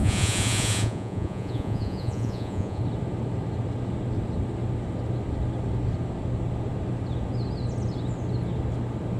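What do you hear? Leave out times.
EH200 electric freight locomotive standing still with its onboard machinery giving a steady low hum and a faint high whine.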